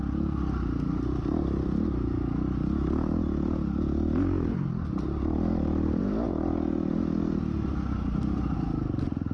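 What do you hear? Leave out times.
Dirt bike engine running hard under load, its pitch rising and falling as the throttle is worked, with the clatter of the bike over rough ground.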